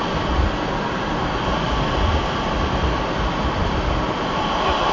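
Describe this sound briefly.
MiG-29 jet fighter in high-altitude flight.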